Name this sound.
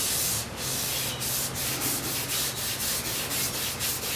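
sharpening stone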